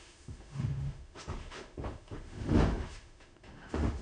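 A person sitting down at a table: a chair shifting, rustling, and a few knocks, loudest about three-quarters of the way through, with another knock right at the end.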